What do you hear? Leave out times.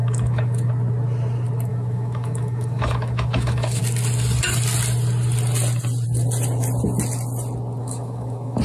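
Scattered light rustles and clicks of a cat pawing and nosing at crinkly honeycomb kraft packing paper, with a few sharper single clicks, over a steady low hum.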